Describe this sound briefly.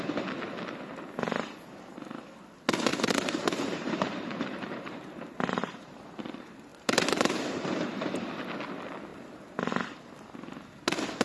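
Fireworks display going off.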